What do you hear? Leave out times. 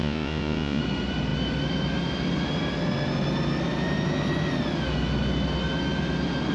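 MAN Lion's Classic city bus heard from inside the cabin: its MAN E2876 CNG engine and Voith DIWA 864.3 automatic gearbox give a noisy whine that climbs in pitch and drops sharply at each gear change, several times over as the bus drives.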